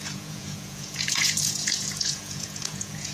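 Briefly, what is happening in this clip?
Shiny slime being stretched and squeezed by hand: faint sticky squishing with scattered small clicks and pops.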